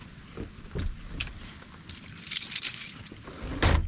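Gear being handled in the open rear load area of an SUV: a few light clicks, then a jangling metallic rattle like keys or buckles, and a heavy thump near the end.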